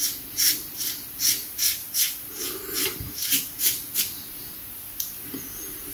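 Open-comb safety razor scraping through lathered stubble in short, quick strokes, about two or three a second, faint; the strokes stop a little past halfway, leaving one small click.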